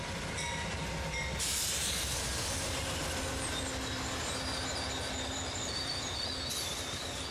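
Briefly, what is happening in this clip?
Amtrak California Zephyr passing close at speed behind two GE P42DC diesel locomotives.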